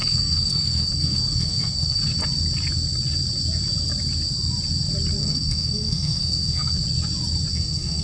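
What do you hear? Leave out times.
Steady high-pitched insect drone with scattered faint clicks over a low rumble.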